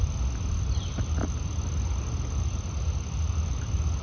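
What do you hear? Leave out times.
Outdoor ambience: a steady high insect trill over a low rumble on the microphone, with a few faint short chirps.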